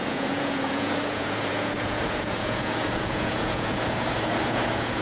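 Off-road 4x4 vehicle's engine running steadily as it drives along a dirt trail, a low hum under a continuous hiss of road and motion noise.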